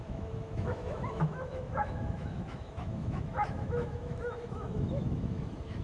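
German Shepherd dog giving a string of short, high whines and yips while heeling, the dog's excited squeaks coming in a quick scatter from about a second in until about five seconds in.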